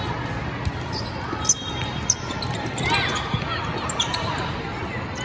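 Echoing din of a large indoor volleyball hall: many voices mixed with volleyballs being hit and bouncing off the floor. Two sharp ball smacks stand out about one and a half and two seconds in.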